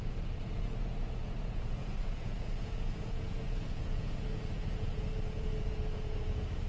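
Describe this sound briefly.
Ashok Leyland GSRTC bus engine and road noise heard from inside the driver's cab while cruising at speed, a steady low drone with a faint whine coming and going.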